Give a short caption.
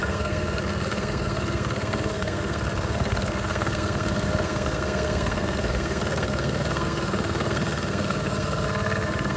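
Small model steam engine.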